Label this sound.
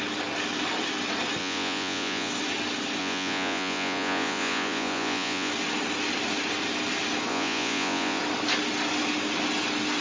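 gas torch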